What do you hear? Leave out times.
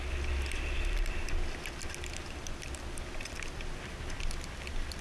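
Wind rumbling on the microphone of a camera riding up on an open chairlift.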